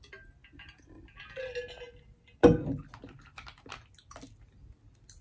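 Close-up eating and drinking sounds: swallowing from a drink bottle and small mouth noises, then light clicks of cooked mussel shells being pried apart by hand. A single sudden thump just under two and a half seconds in is the loudest sound.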